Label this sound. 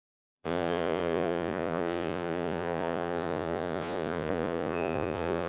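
table tennis ball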